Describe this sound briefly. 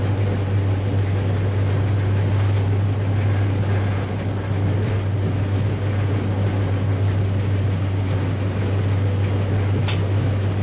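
M62 diesel locomotive running steadily under load with a deep constant drone, heard from inside the cab, with the wheels rolling on the rails.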